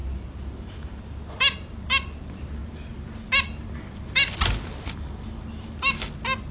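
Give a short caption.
Caged zebra finches calling: about eight short, pitched calls at irregular intervals, some in quick pairs.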